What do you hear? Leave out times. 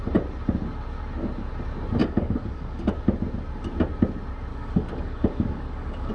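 Cargo strap being worked at a flatbed trailer's side rail, with irregular metallic clicks and knocks from the strap hardware in clusters over a steady low hum.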